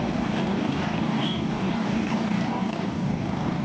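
Two motorcycles circling the wooden wall of a wall-of-death drum, their engines running loud and steady.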